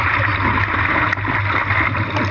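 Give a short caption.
Steady rush and splash of water streaming along a surfboard as it rides through small whitewater, picked up by a camera sitting at water level on the board's nose.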